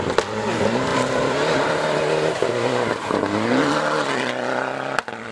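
Mitsubishi Lancer Evolution rally car's turbocharged four-cylinder engine under hard throttle on a gravel stage, its pitch dropping and climbing again through gear changes. A sharp pop comes about four and a half seconds in, followed by a brief dip as the throttle lifts.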